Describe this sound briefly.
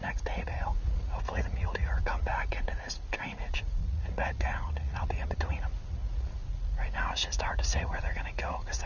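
Men whispering to each other in short, hushed exchanges, with a steady low rumble underneath.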